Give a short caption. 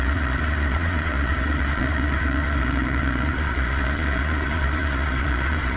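Quarter midget race car's small single-cylinder engine running steadily at speed, heard from on board the car, its pitch drifting only slightly, over a constant heavy low rumble.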